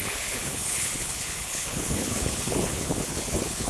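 Steady hiss with a low rumble underneath: outdoor background noise, with no speech.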